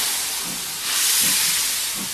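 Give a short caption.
Steam locomotive.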